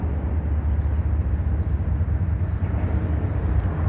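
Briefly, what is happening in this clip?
Diesel locomotives of a Norfolk Southern freight train rumbling as the train approaches from a distance: a low, steady drone that grows slowly louder.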